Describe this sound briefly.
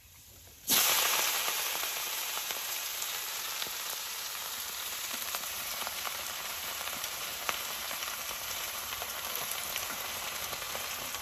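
Garlic frying in oil in a wok.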